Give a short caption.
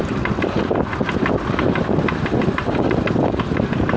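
Wind buffeting the microphone of a camera on a moving bicycle at about 20 km/h, with frequent irregular clicks and rattles throughout.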